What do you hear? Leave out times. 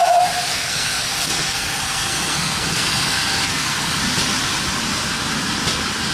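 GWR 1400 class tank engine No.1450 hissing steam as it moves off.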